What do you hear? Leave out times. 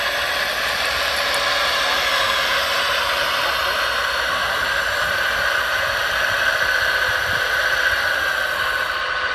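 Radio-controlled scale hydraulic excavator working while it loads dirt into a model dump truck. It gives a steady mechanical whine made of several pitched tones that drift a little in pitch as the arm and bucket move.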